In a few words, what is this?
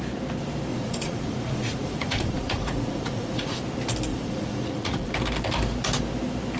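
keyboard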